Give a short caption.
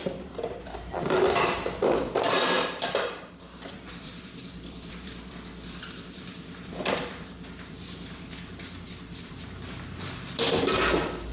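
Dishes, metal pots and cutlery clattering and clinking as they are washed by hand at a kitchen sink and stacked in a dish rack. The clatter comes in irregular bursts, busy for the first two-thirds.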